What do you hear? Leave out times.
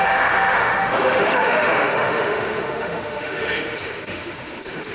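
A basketball bouncing and being dribbled on a wooden court, with repeated sharp bounces through the whole stretch, among players' voices in a large arena.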